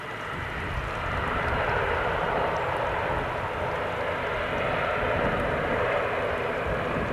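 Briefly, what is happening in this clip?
An ATR 72-600's two Pratt & Whitney PW127 turboprop engines and propellers run steadily as the airliner taxis.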